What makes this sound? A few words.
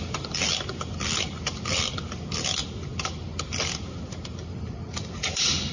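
ratchet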